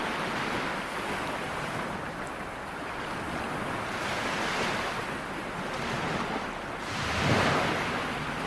Leporano Marina Taranto, Italy - Calm sea, Winter.
Calm sea, winter.
Edirol R26
XY+Omni
Windscreen